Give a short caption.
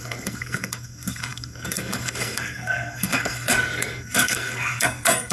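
Pliers clicking and scraping on a steel cotter pin at a riding mower's front wheel hub as the pin is straightened and worked loose.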